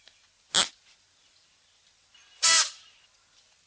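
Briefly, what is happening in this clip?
Klipspringer calling.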